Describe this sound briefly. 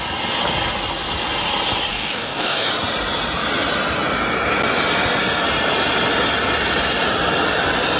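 Metal clinks and knocks from a hand-operated press.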